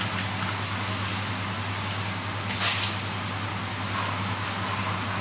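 Workbench ambience with a steady hiss and low hum, and faint light ticks of steel tweezers handling parts of a Seiko 7S26B automatic watch movement. About two and a half seconds in there is a brief, loud hissing rush, the loudest sound in the stretch.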